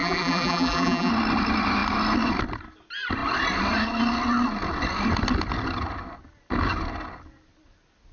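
Electric motor and gears of a radio-controlled car running hard, heard from on board the car, in three bursts: two of about three seconds, each spinning up quickly at the start, and a shorter one near the end.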